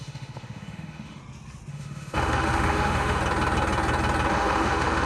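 Diesel tractor engine idling with an even low pulse. About two seconds in it abruptly becomes much louder and stays steady.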